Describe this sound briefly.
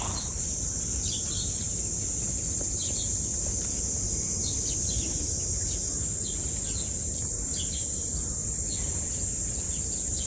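Outdoor ambience: a steady, high insect drone.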